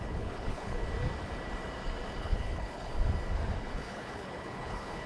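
Mobile crane's engine running steadily while it holds a diesel locomotive aloft, with a thin steady high whine over it. Irregular low rumbles of wind buffet the microphone.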